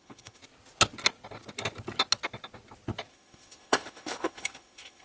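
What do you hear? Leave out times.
Hand tools and steel suspension parts being worked on a car's front suspension: irregular clicks, knocks and scrapes.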